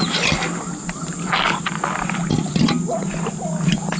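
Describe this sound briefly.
Jungle ambience: insects droning steadily at a high pitch, with many short, quick chirping calls and a few sharp clicks and knocks scattered through.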